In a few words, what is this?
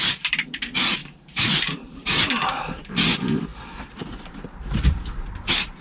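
spray can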